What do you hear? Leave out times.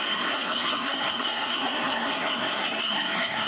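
Electric mixer grinder with a stainless-steel base, running at speed as it blends milk, sugar and ice cream into a milkshake in its jar.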